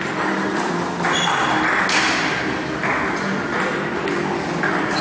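Table tennis ball being hit back and forth in a rally, sharp ball-on-paddle and ball-on-table clicks about once a second, with a short echo off the hall.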